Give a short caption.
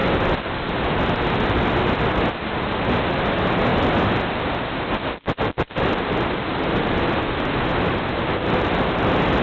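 Loud, steady rushing hiss carried on an FPV aircraft's analog video link audio, with a faint wavering hum underneath.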